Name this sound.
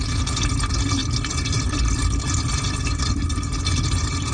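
washing machine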